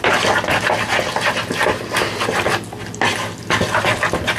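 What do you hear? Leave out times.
Wooden spoon stirring a thick ricotta, parmesan and egg mixture in a mixing bowl: irregular soft scrapes and taps with short pauses.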